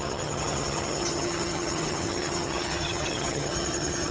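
A car engine idles steadily under a constant high whine, and a steady hum joins in about a second in.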